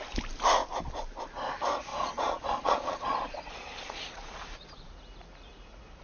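A hooked trout splashing hard at the lake surface as it hits the lure, followed by a quick run of short, evenly spaced pulses, about four a second, for a few seconds, which then fade away.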